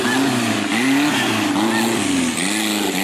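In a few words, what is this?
buggy engine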